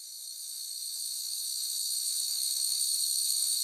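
A steady, high-pitched insect chorus, a shrill hiss with almost nothing low, growing louder over the first couple of seconds and cutting off suddenly at the end.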